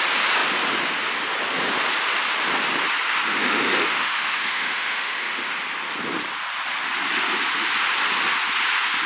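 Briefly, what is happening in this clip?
Wind-driven surf on a large freshwater lake, breaking on a sandy beach in a 16-knot wind.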